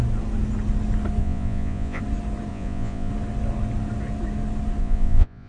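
A steady low rumble with a constant hum from some machine running, which cuts off suddenly near the end.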